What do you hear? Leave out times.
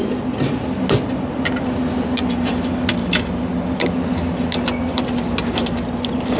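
Irregular metal clinks and knocks of steel rollers, nuts and a wrench being handled while the bending rollers on a Diamond DBD-25X rebar bender are changed, over a steady hum of a small engine.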